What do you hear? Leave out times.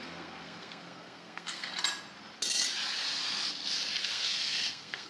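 Metal tools and engine parts clinking against each other and an aluminium basin while being handled, with a few sharp clinks.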